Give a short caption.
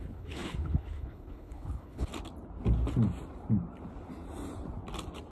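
A person chewing the last mouthful of a corn dog close to the microphone.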